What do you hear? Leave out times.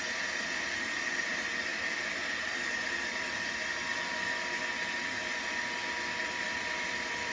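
Shop vacuum running steadily with a constant whine, its wand pushed into a pile of broken rock chunks. The hose is clogged, so it picks up little.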